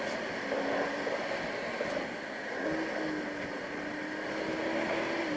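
Car driving along a winding road, heard from inside the cabin: steady road and tyre noise with a low engine hum that rises slightly in pitch about two and a half seconds in.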